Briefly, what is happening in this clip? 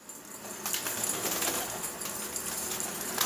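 Domestic pigeons cooing in low, repeated coos.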